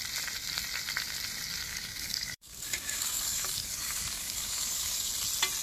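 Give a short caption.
Bell pepper and tomato slices sizzling steadily in a black grill pan over a wood fire. The metal skimmer clinks and scrapes against the pan now and then as the pieces are turned.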